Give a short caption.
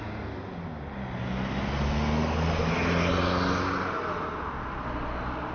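A motor vehicle's engine passing close by on the road.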